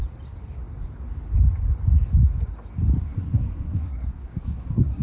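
Water sprinkling faintly from a watering can's rose onto grass, under irregular low thuds and rumbles that come loudest about one and a half seconds in and again near the end.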